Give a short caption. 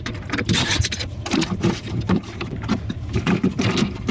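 Irregular clattering: sharp knocks, clicks and rattles of stainless sheet-metal panels and parts being handled inside a refrigerated prep table's evaporator compartment.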